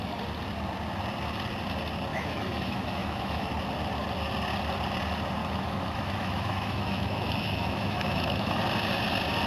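Avro Lancaster's four Rolls-Royce Merlin V12 engines running steadily as the bomber taxis toward the listener, growing gradually louder near the end.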